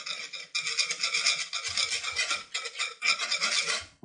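Wire whisk scraping rapidly around a speckled nonstick saucepan, whisking barbecue sauce with soda: a quick, rhythmic rasping that stops near the end.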